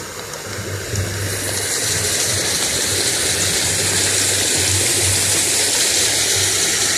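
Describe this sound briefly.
Rushing, splashing water from a rock-lined pond with a water wheel.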